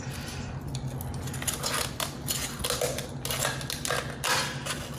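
Scattered sharp clicks and snips of kitchen scissors working on a red sea urchin's shell over a stainless steel bowl, the loudest about four and a half seconds in.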